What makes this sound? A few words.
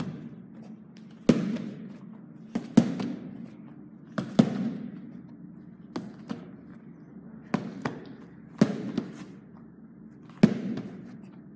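focus mitt punches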